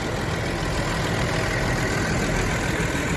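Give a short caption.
Diesel engines of a line of parked tractors idling together, a steady unbroken running sound.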